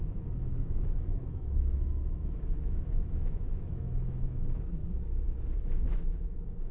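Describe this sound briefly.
Caterpillar C13 ACERT diesel engine of a 2009 NABI 416.15 transit bus, heard from the back of the bus, running steadily at low revs.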